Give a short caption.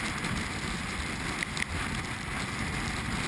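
Gale-force mountain wind blasting over an action camera's microphone.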